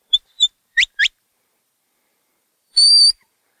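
Stockdog handler's whistle commands to a herding dog: two short high chirps, then two quick rising whistles about a second in, and one held high whistle about three seconds in.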